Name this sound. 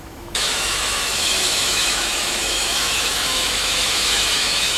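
hiss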